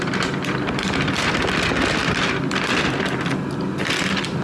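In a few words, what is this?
plastic bag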